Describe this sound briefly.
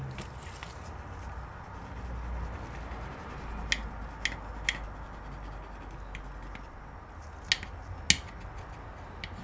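Hard plastic casing of an ARRIS cable modem clicking and knocking as it is turned over and handled in gloved hands: about eight sharp clicks, scattered irregularly.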